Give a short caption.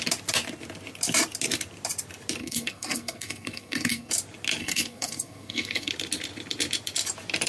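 Irregular sharp clicks and light knocks of a cordless drill's plastic parts being handled and fitted together: the trigger switch seated and the two halves of the plastic housing closed up.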